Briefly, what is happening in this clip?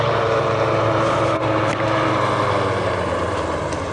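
Powered parachute's engine and propeller running steadily in flight overhead.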